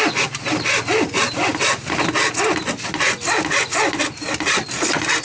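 Hacksaw cutting a sheet of 3 mm mahogany (caobilla) plywood by hand, with quick, even back-and-forth strokes at about three a second.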